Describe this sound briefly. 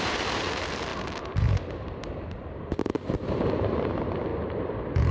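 Aerial fireworks display.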